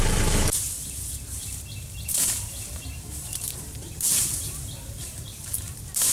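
A steady engine-like hum cuts off about half a second in. After it, leafy branches and undergrowth swish against a person pushing through dense brush, three louder swishes about two seconds apart.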